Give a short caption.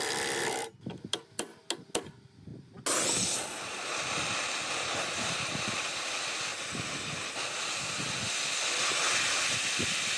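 A gear puller worked on a rusted V-belt pulley on an electric motor shaft: sharp metal clicks and knocks.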